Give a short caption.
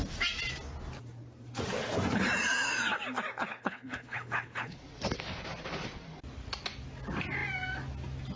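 Cats meowing and yowling.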